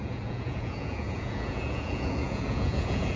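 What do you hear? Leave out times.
Double-stacked intermodal well cars of a freight train rolling past: a steady deep rumble and clatter of steel wheels on rail, with a faint wavering wheel squeal above it.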